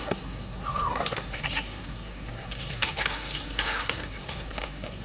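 Sago pulp being washed by hand at a leaf-stem trough: faint scattered knocks and splashy handling sounds, with a brief chirp about a second in and a few short chirps after it.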